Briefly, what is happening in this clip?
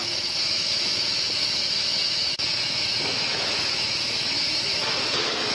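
Bubble film making machine running, a loud steady hiss with a machine hum beneath it.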